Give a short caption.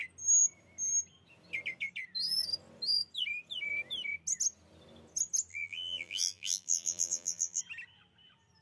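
Caged male tledekan gunung (hill blue flycatcher) singing hard: a fast, almost continuous string of high, clear whistled notes and quick trills.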